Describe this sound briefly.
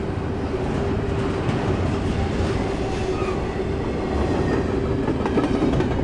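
Double-stack intermodal well cars of a freight train rolling past at speed: a continuous loud rumble and clatter of steel wheels over the rails, with a steady tone held above it.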